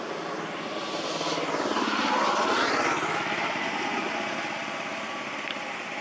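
A passing engine, likely a vehicle or aircraft going by, swelling to its loudest about two and a half seconds in and then fading away.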